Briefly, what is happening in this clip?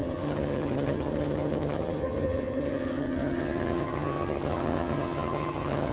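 High-revving race car engine at full effort on a circuit lap. The revs repeatedly fall away and climb again as it brakes into corners and accelerates out, with sudden pitch steps at gear changes.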